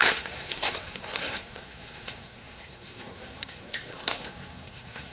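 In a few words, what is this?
gravel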